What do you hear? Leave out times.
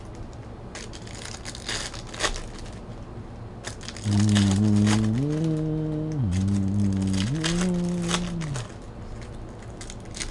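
Trading-card hobby packs being torn open and their foil wrappers crinkled while cards are handled and stacked, heard as a string of short crackly rustles.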